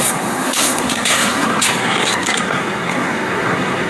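Footsteps, a few light steps about half a second apart, then softer ones, over faint outdoor background noise.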